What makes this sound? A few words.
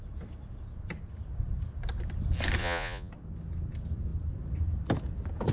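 power tool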